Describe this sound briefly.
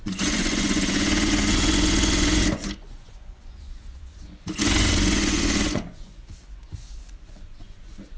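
Electric sewing machine stitching through layered cotton fabric in three runs.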